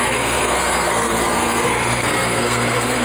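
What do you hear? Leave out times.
Shark upright vacuum cleaner running steadily as it is pushed over thick carpet, its motor noise swelling and easing slightly with the strokes.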